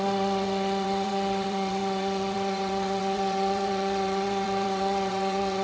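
The hydraulic power unit of a shipbuilding press running: a steady hum at one unchanging pitch with overtones, from the electric motor and hydraulic pump.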